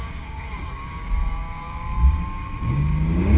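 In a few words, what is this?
car engine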